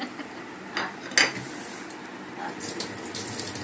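Two sharp clicks a little under half a second apart, the second louder, followed by soft rustling.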